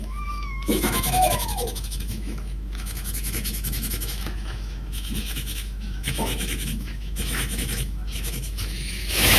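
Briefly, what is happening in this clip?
Felt-tip marker scratching in short strokes across a thin plastic bag.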